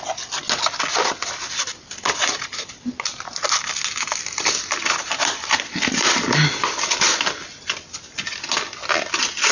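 Cardboard toy packaging being torn and crinkled by hand, in an irregular run of sharp rips and clicks that stops about a second before the end.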